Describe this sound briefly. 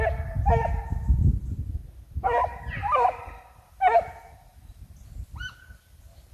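Petits bassets griffons vendéens giving tongue on a rabbit's line: a run of short, high yelping bays, some overlapping.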